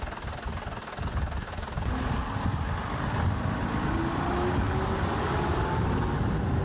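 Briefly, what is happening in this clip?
Vintage half-cab double-decker bus pulling away and driving past, its engine a heavy low rumble.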